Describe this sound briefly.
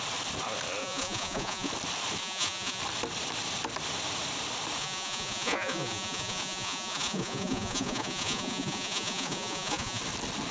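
Hailstones about 1.5 cm across pelting a window ledge in a violent thunderstorm, with strong wind. The result is a loud, steady rush of noise dotted with many sharp hits.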